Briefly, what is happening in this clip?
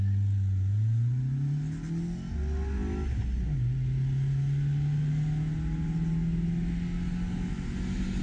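Car engine heard from inside the cabin, accelerating up through the gears.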